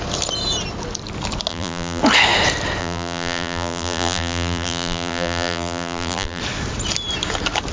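Fillet knife cutting along a cod's backbone and through its belly bones, with irregular small crunches and clicks and one louder rasping scrape a little over two seconds in.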